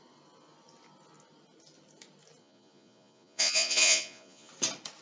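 A metal ladle knocking and scraping against a metal bowl of milk. After a quiet start there is a loud scrape about two thirds of the way in, then a few sharp clinks as the ladle settles against the bowl's rim.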